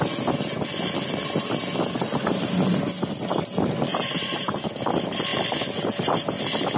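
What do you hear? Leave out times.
Wood lathe running with a steady hum while a tool works the spinning wood, giving bouts of hissing and scraping.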